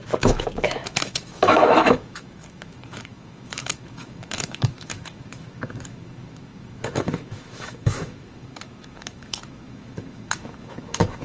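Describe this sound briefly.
Clear tape being pulled off a roll and torn on a desk tape dispenser, with scattered clicks and knocks as the dispenser is handled.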